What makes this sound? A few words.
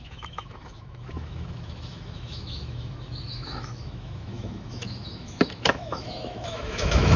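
scooter engine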